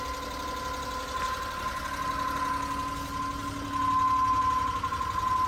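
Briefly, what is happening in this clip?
1993 Suzuki Carry DD51T mini truck's small three-cylinder engine idling steadily, with a steady high whine over the running.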